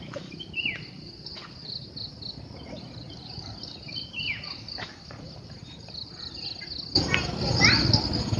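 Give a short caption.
Forest ambience: a steady, high insect drone with a few birds calling in short, downward-sliding notes.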